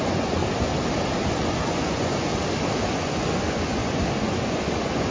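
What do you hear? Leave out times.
Ocean surf breaking and washing up a sandy beach: a steady, loud rushing noise.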